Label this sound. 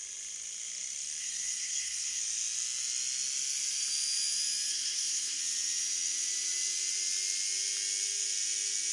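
electric motor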